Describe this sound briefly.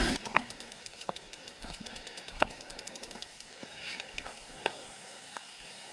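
Mountain bike rolling down a dirt trail.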